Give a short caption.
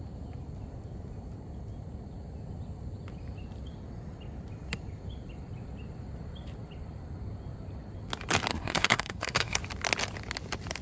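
A few separate light clinks over a low steady background rumble.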